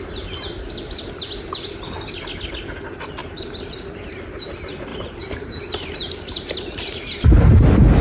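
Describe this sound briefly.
Small birds chirping repeatedly over a faint, steady high-pitched tone in the background.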